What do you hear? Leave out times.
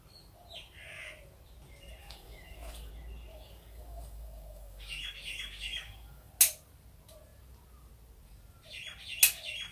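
Small birds chirping in two short bursts of rapid notes, with three sharp clicks from picking flowers off a shrub.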